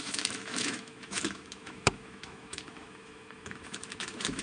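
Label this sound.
plastic wrap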